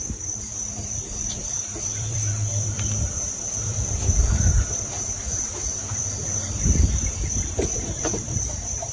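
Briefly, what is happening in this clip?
Steady, high-pitched trilling of an insect chorus, with irregular low rumbles underneath.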